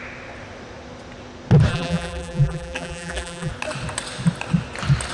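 Table tennis rally: the plastic ball clicks off the rackets and table in quick succession, over low thuds of the players' feet on the floor. The loudest thud comes about two seconds in, as play starts.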